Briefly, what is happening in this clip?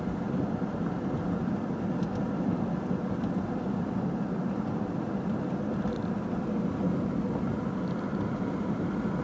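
Steady road and engine noise inside the cabin of a moving car, even and unchanging throughout.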